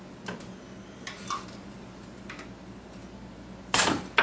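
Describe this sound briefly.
Capacitor-discharge series resistance weld with parallel electrodes on a motor commutator: a few light mechanical clicks.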